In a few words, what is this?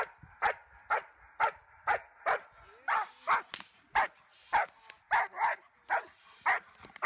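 dog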